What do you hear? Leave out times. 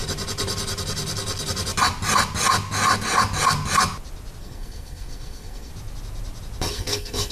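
Charcoal pencil and fingers working on medium-surface sketch paper.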